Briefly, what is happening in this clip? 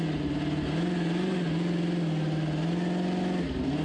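Ultra4 off-road race car's engine heard from inside the cockpit, revving up and down again and again as the car works slowly along a rough trail.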